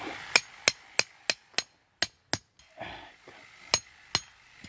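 A tent peg being hammered into the ground: seven sharp strikes about three a second, a pause, then two more.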